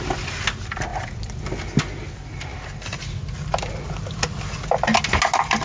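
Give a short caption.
Plastic clicks and knocks as a bilge pump is worked loose and unclipped from its mounting base by hand: a few scattered clicks.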